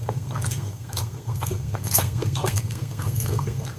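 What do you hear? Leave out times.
A person chewing a mouthful of rice pilaf and mutton.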